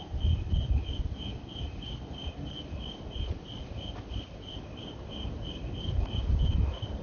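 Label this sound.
cricket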